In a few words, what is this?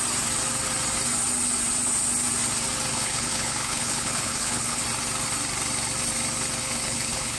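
sawmill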